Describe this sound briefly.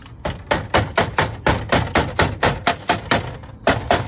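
Rubber mallet dressing code 4 lead flashing flat against the brickwork, with a plate held behind the lead.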